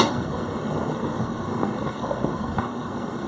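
A person sneezes once, a short sharp burst near the start, over faint steady hiss.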